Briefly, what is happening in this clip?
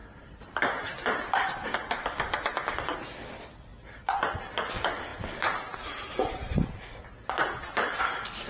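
Table tennis ball hitting bats and the table in short rallies.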